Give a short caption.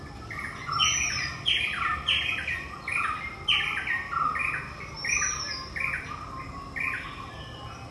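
Several birds calling together.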